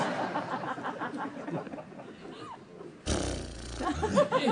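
Laughter and chuckling that die away over the first few seconds, then a sudden louder burst of noise about three seconds in, followed by voices starting up again.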